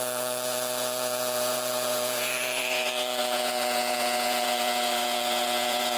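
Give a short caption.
Makita 18V cordless hammer drill boring into a concrete block with a small masonry bit, the one supplied with a box of Tapcon screws.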